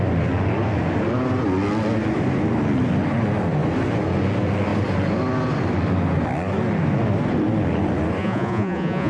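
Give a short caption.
250cc motocross bike engines racing past, revving up and down through the gears over a steady roar of track noise.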